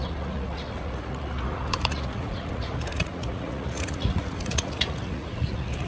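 Scissors snipping through raw mantis shrimp shells: a scattering of short sharp clicks over a steady low background hum.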